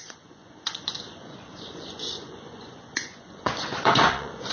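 Nylon fishing line being snipped with pliers' cutters, trimming the tag ends of a freshly tied hook knot. It makes a few sharp, separate clicks, with a brief rustle of handling near the end.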